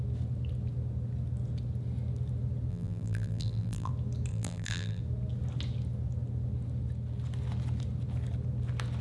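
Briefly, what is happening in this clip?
Slime being stretched, squeezed and pressed by hands, giving soft sticky squishes and clicks.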